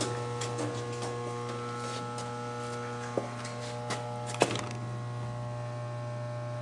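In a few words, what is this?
hum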